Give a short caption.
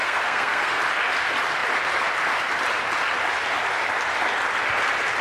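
Audience applauding.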